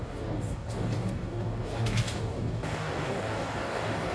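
Diesel engine of a ČSD T458.1 locomotive running steadily with a low hum, with a few clicks about two seconds in. Shortly before three seconds the sound changes abruptly to another vintage diesel railcar's engine running under a broader hiss.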